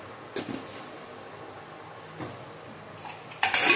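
Aluminium pressure-cooker lid clattering as it is picked up and handled over the pot, starting about three and a half seconds in, after a few soft knocks from the pot.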